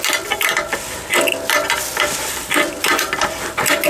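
Hand ratchet clicking in quick, uneven runs as it is worked back and forth, tightening the adjusting screws that draw a loft-ladder frame up into the ceiling opening.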